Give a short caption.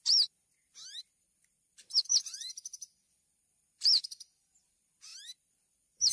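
Female brown-throated sunbird calls, used as a lure to draw in males.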